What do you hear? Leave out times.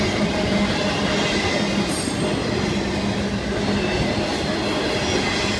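Florida East Coast intermodal freight cars rolling steadily past.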